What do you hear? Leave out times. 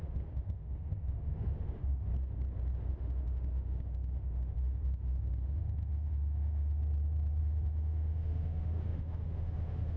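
Cammed 2011 Cadillac CTS-V wagon's supercharged 6.2 L V8 running through a catless exhaust with Borla XR1 mufflers: a loud, deep drone while the car cruises at low speed.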